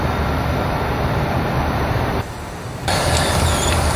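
Steady low background rumble with no distinct event. It drops away briefly about two and a half seconds in, then returns at the same level.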